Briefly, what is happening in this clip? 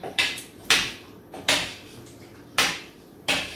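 A spoon knocking and clinking against a stainless steel saucepan and a bowl as diced potato is spooned into the soup: about seven separate sharp knocks, irregularly spaced.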